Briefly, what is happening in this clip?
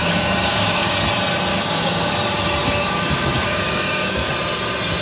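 Workshop tool work on diesel engine parts.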